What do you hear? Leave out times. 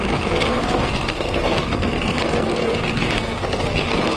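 Mountain bike rolling fast over a rough dirt trail, heard through the action camera's microphone: steady wind rush and the rattle of the bike over bumps.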